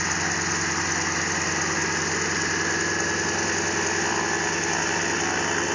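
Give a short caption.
PZL M-18A Dromader's nine-cylinder radial engine running steadily at idle on the ground, propeller turning.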